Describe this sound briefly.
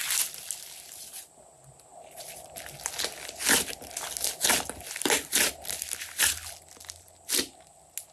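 Hands squeezing, folding and stretching a large mass of soft clay-mixed slime: sticky crackling with many sharp pops and clicks.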